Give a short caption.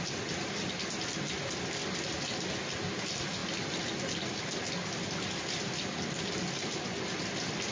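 Steady rain falling, a continuous hiss made of many small drop impacts.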